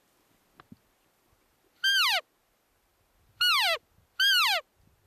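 Three loud cow-elk mews, each a short pitched note sliding steeply down. The first comes about one and a half seconds in and the last two come close together.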